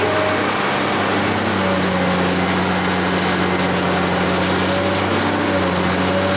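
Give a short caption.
Heavy diesel engines running steadily: a Cat 385C LME hydraulic excavator working under load.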